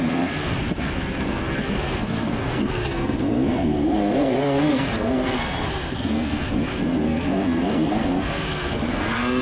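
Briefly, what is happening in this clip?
2024 KTM 300 XC's single-cylinder two-stroke engine under way off-road, its revs rising and falling continually as the throttle is worked.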